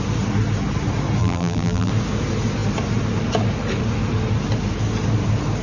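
Steady low mechanical hum of a commercial kitchen's ventilation running, with a faint tap about three and a half seconds in.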